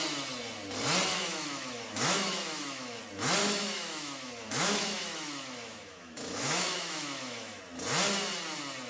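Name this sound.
motorcycle engine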